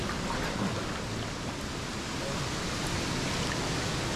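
Waterfall rushing steadily, its noise filling a narrow rock gorge.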